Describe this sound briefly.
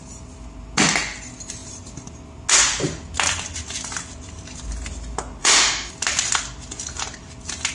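Fresh pressed powder blocks crushed by hand.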